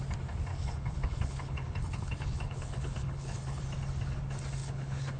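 Harbour tour boat's engine running steadily as the boat cruises past: a low hum with a rapid, even knock, about six beats a second.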